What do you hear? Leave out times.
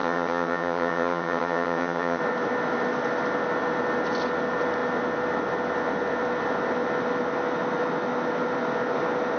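Jet engine and airflow noise inside the cabin of an Airbus A321 climbing after takeoff: a loud, steady rush with a constant droning hum running through it.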